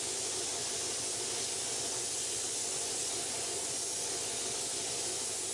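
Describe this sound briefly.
SATA paint spray gun with a 1.4 mm tip spraying primer sealer.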